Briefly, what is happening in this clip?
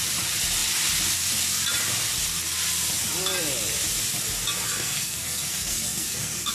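Water spinach (kangkung) sizzling as it is stir-fried in a hot wok.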